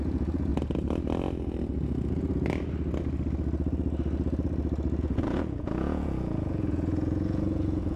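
Yamaha Raptor 700R's single-cylinder engine running steadily at a light trail-riding throttle, with a couple of knocks and clatters from the quad over rough ground, one about two and a half seconds in and another near the middle.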